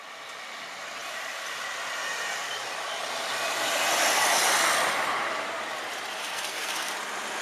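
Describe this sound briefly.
Trams running with street traffic around them.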